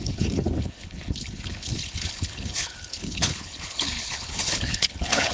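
Water trickling from a plastic bottle as it is poured into an elephant calf's mouth, over a steady low rumble, with a few sharp clicks.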